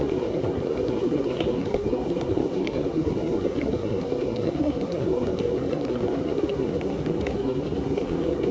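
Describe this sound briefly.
Model diesel multiple unit running along the track: a steady whirring rumble with light, irregular clicking over it.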